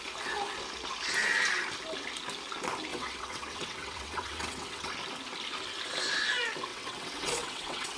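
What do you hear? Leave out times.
Meat boiling in pans of stock on the stove, a steady bubbling hiss, with a slotted metal spoon now and then clinking and scraping against the pan as pieces are lifted out.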